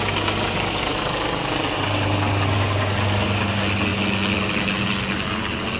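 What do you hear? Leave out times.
Helicopter flying low overhead with its rotor beating steadily.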